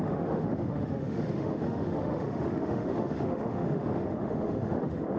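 Wind buffeting the microphone: a loud, steady rushing noise with no pitched tone in it.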